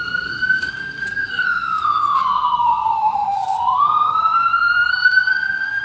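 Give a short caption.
An ambulance siren wailing, rising and falling slowly in pitch.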